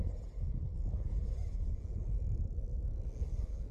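Wind buffeting the camera microphone: a loud, uneven low rumble.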